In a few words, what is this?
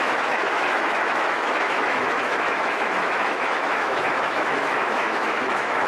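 applause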